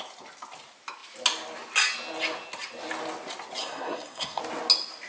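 A utensil stirring cornbread batter in a mixing bowl, clinking and scraping against the bowl, with a few sharp clinks standing out.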